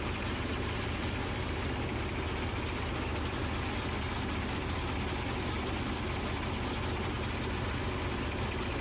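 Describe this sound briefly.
Motorised paddy thresher running steadily while bundles of rice stalks are fed into its drum.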